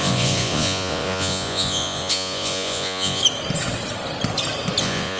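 Basketball dribbled and bouncing on a hardwood gym floor, making irregular sharp knocks, with short high squeaks of sneakers on the court. Crowd chatter echoes in the large hall.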